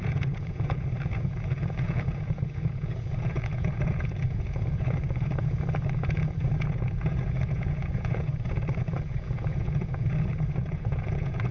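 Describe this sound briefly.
Wind buffeting the camera microphone in a steady low rumble, over water rushing and splashing along the hulls of a Prindle 16 catamaran sailing fast, with constant crackles of spray.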